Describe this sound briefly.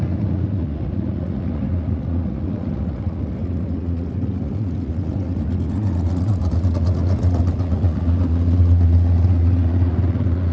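A field of sprintcars racing around the oval, their engines running hard and rising and falling in pitch as they pass.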